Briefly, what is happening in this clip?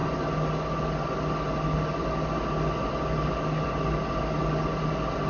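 Steady mechanical hum: a low rumble with a few constant tones over an even hiss, unchanging throughout.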